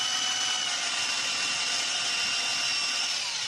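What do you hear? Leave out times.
Nanwei brushless cordless drill boring into a stone slab.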